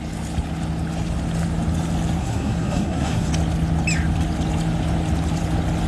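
Steady low drone of a boat engine running, growing a little louder over the first few seconds, over a low rumbling wash. A short high chirp sounds about four seconds in.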